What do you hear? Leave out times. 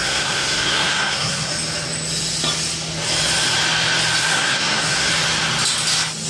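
Steady machinery noise of a steel fabrication shop: a continuous hiss over a constant low hum, dropping away briefly a few times.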